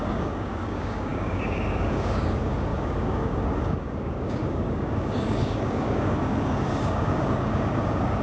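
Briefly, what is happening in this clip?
Class 43 HST power cars' MTU 16V4000 diesel engines running at idle, a steady deep hum with no change in pitch.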